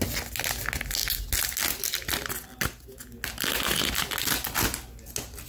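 Foil wrapper of a Digimon card game booster pack crinkling and tearing as it is taken from the box and ripped open. The rustling comes in two stretches with a short pause about two and a half seconds in, then dies down near the end.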